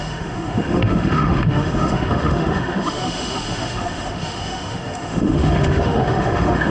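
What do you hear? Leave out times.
Scuba divers' regulator breathing and exhaled air bubbles, heard underwater through the camera housing.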